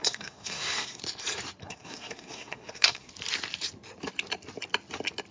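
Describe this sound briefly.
Close-miked biting, crunching and chewing of sauce-coated KFC crispy fried chicken wings: many short crisp crunches spread throughout.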